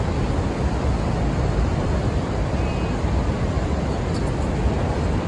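Steady, loud rushing roar of Niagara Falls' falling water, heaviest in the low end and unbroken.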